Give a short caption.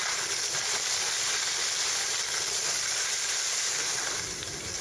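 Steady, loud rushing hiss of wind buffeting the camera's microphone, mixed with the scrape of sliding over packed snow, while descending a ski slope at speed.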